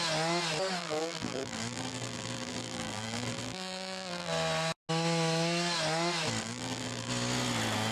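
Petrol chainsaw cutting blocks out of packed snow, its engine note rising and sagging as the chain bites into the snow and frees again. The sound breaks off for an instant about five seconds in.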